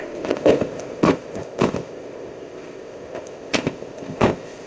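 Yellow slime with Orbeez water beads being pressed and handled by fingers, giving a handful of short, sticky clicks and pops spaced apart, with quiet between them.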